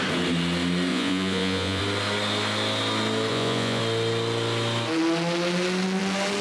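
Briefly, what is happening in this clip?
Turbocharged billet SR20VET four-cylinder in a Nissan GTi-R running hard on the dyno.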